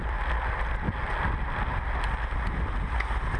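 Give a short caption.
Wind rushing over the microphone of a camera on a racing bicycle moving at speed in a pack: a steady loud rush with a deep rumble underneath and a few sharp clicks.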